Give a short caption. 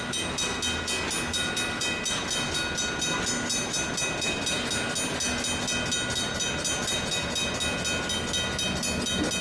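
Griswold mechanical crossing bells ringing rapidly and continuously while passenger cars roll past with a low rumble.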